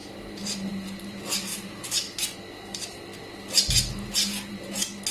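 Metal double-pointed knitting needles clicking lightly and irregularly, about twice a second, as a row is purled by hand. There is a soft low bump about four seconds in.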